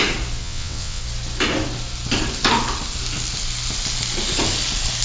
Cruz das Almas, BA, Brasil - Na casa do tio
DR-40 Tascam PCM. Som teste na casa do tio ze.